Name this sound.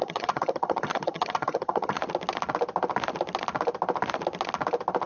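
clicking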